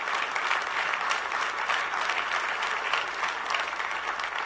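Congregation applauding, a dense, steady clapping that holds at an even level.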